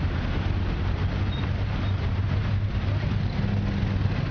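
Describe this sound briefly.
Road traffic: a steady low engine hum of vehicles nearby, over a continuous rushing noise.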